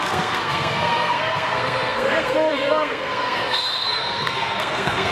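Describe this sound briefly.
Indistinct chatter and calls from many overlapping voices in a large, echoing gymnasium, with balls bouncing on the hardwood floor.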